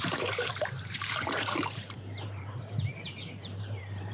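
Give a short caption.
Water poured from a glass jar over vegetables to rinse them.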